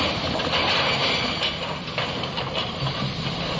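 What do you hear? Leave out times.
SANY SY225 crawler excavator's diesel engine running steadily under load as its bucket digs into and scoops broken rock from muddy ground, with rock clattering and knocking throughout.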